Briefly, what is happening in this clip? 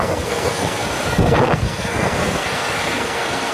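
Rescue helicopter's turbine engines and rotor running at full power as it lifts off and climbs away, with a steady high turbine whine over the rotor noise.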